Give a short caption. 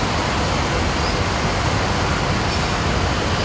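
Background road traffic.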